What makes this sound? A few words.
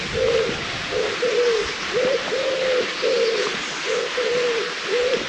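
bird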